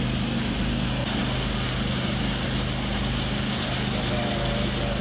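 A small engine running steadily at a constant speed, with a low hum underneath.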